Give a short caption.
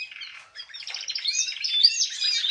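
Domestic canaries singing.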